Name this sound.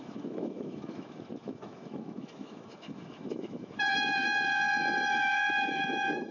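steam whistle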